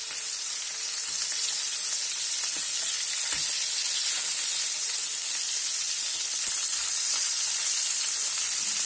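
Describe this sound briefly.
Mutton sausages sizzling steadily as they fry in their own fat in a pan, a high, even hiss, with a few soft knocks as tongs turn them.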